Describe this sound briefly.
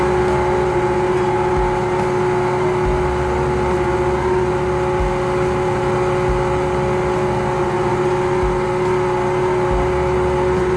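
High-pressure drain jetting machine running steadily under load as the jet hose is fed into a grease-clogged drain line.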